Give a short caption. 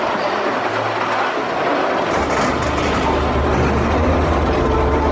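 Gerstlauer spinning roller coaster car running on its steel track.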